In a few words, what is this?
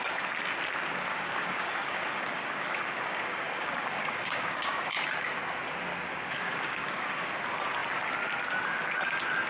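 frying food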